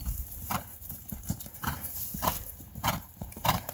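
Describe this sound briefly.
Hoofbeats of a ridden chestnut horse on grass turf, a dull repeated beat as it moves around the field at a trot or canter.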